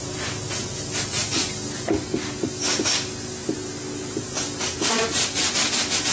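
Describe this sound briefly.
A rubber golf grip being pushed and worked onto a club shaft with a compressed-air grip tool.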